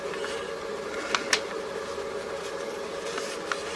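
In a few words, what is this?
paper rustling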